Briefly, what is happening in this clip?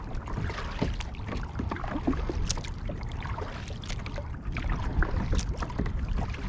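Lake water splashing and lapping against a fishing kayak's hull, with many small irregular splashes and knocks over a steady low rumble.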